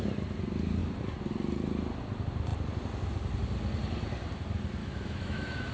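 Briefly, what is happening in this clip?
Road traffic: passing motorcycles and cars, with a steady low engine rumble.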